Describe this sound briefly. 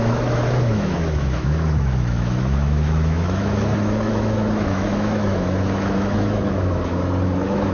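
All-terrain vehicle engine running, its pitch dipping and climbing again several times as the throttle is eased and opened.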